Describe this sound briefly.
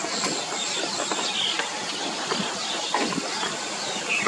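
Outdoor ambience of small birds chirping, with scattered sharp clicks and snaps.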